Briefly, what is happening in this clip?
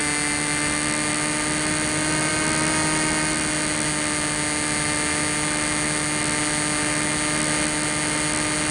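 Tek Sumo foam flying wing's electric motor and propeller running at a steady whine, recorded from the wing's own camera, with a hiss of rushing air.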